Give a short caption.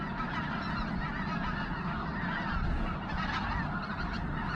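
A huge flock of snow geese calling without a break: a dense, steady din of many overlapping honks. Now and then there is a brief close rustle of dry grass.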